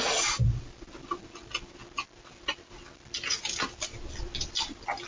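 People eating mini hamburgers, close-miked: a bite at the start with a brief low thump, then quiet chewing with scattered mouth clicks and smacks.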